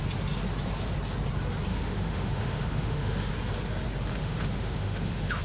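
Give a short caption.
Birds calling in the surrounding trees. Faint short, high chirps come first.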